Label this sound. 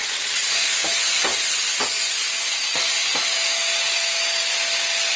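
handheld vacuum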